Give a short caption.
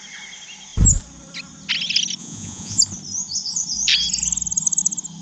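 Insects buzzing in a steady, high-pitched drone.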